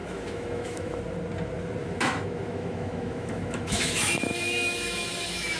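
M7 railcar toilet flushing: a sharp click about two seconds in, then a rushing whoosh with a faint whistle for about two seconds as the bowl is emptied.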